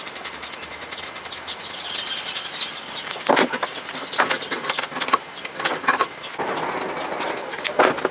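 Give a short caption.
A few scattered knocks and clicks of a steel blade being handled and clamped in a bench vise.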